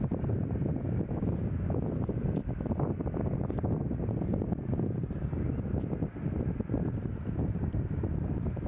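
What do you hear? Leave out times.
Wind buffeting the microphone, a steady rough low rumble with gusty streaks, with the low running noise of a taxiing Boeing 737's jet engines beneath it.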